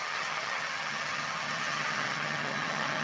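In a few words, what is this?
cotton picker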